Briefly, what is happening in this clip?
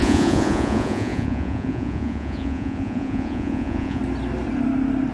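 Diesel engines of old Volvo B7R city buses running as the buses move along the street and pass close by, mixed with traffic noise. A single sharp knock is heard late on.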